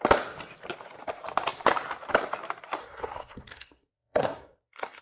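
Clear plastic blister tray crackling and crinkling as it is handled: a dense run of sharp crackles and clicks for about four seconds, then a few shorter crackles.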